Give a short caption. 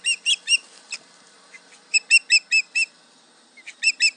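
Ospreys giving alarm calls.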